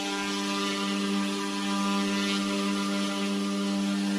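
Electric motor and rotor of an OMPHOBBY M2 Explore RC helicopter, a steady whining hum at one pitch as it hovers and touches down on a box.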